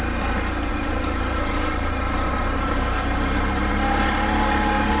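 Can-Am ATV engine running steadily while driving uphill, with a deep low rumble. A thin, higher steady tone joins in about three and a half seconds in.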